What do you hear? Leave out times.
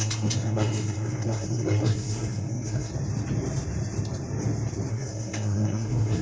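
Passenger train running, heard from inside the coach: a steady low rumble with frequent, irregular clicks and clatters.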